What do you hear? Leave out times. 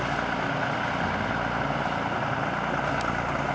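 River pushboat's diesel engine running under way as it pushes a string of barges: a loud, steady drone with a slow low throb.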